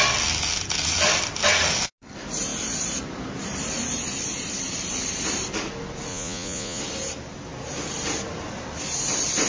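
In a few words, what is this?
spray can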